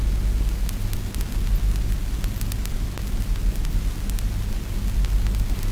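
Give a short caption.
Steady hiss and low hum of an archival recording, with scattered clicks and crackles.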